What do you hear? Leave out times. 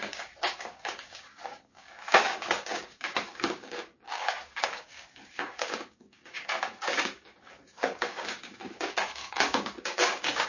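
Inflated latex modelling balloon rubbing and squeaking against the hands as it is twisted and a loop is pushed into place, in a quick, irregular run of short rasping strokes.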